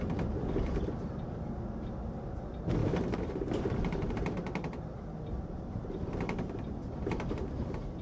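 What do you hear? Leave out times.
City bus running along a road, heard inside the cabin: a steady low engine and tyre rumble.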